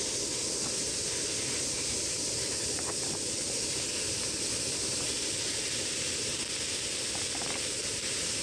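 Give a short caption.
Lamb, onions and bean sprouts sizzling steadily on a hot jingisukan dome grill pan.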